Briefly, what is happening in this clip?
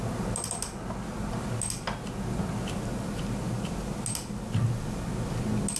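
Sparse clicks of a computer mouse and keyboard, several coming in quick pairs like double-clicks, over a low steady hum.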